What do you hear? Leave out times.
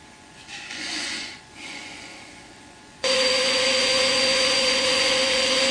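An Einhell bandsaw running steadily as it cuts a glued-up wooden guitar body blank.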